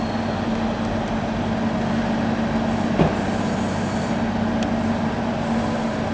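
ÖBB Railjet train rolling slowly along the platform track, driving-trailer end first: a steady hum and rumble with a few faint clicks and one short knock about three seconds in.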